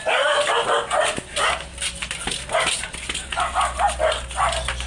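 A dog barking and yipping in a series of short sounds, the loudest about half a second in.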